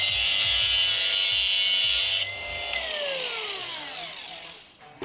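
Cordless angle grinder running at full speed with its disc cutting into a hard black plastic flashlight part: a steady whine under a gritty cutting noise. About two and a half seconds in, the cutting stops and the disc spins down with a falling whine. A short loud knock comes near the end.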